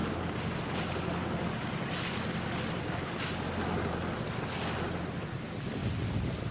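Wind buffeting the microphone over water washing past the hull of a sailing yacht under way, with a steady low rumble and about five brief hissing surges, roughly one a second.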